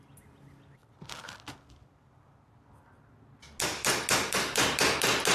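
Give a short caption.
Cordless DeWalt 20V impact driver with a drill bit boring through a small metal bracket clamped in a bench vise, in several separate bursts. Some bursts come as quick, even pulses of the trigger and others run steadily, with the pitch sweeping up and down as the bit cuts.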